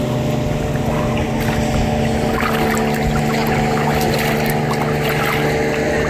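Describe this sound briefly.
Boat engine idling steadily, with occasional splashes of water at the hull as a large fish is held alongside.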